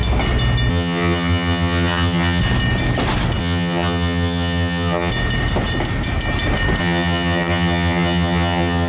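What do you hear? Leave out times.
Norfolk Southern GP40-2 diesel-electric locomotive, an EMD two-stroke V16, running loudly with a steady low engine drone as the train moves, with scattered clicks and knocks from the wheels and cars.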